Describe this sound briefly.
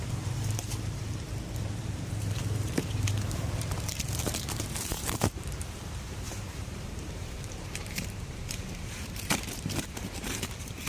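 Clear plastic wrapping film crinkling and rustling against a cardboard box as it is handled, with irregular crackles and sharp clicks.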